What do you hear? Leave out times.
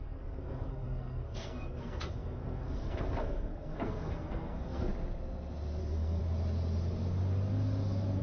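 Tow truck's engine running.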